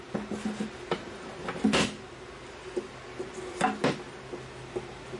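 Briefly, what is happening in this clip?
Wooden beehive frame end bars clacking against each other and against the wooden frame jig as they are set into it one at a time: about ten sharp, irregular wooden knocks over a steady low hum.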